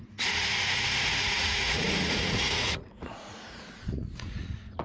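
DeWalt cordless drill-driver driving a roofing screw through the ridge cap of a metal tile roof. It runs in one steady burst of about two and a half seconds, changes tone about two seconds in, then cuts off suddenly.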